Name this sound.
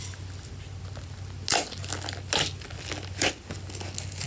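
slime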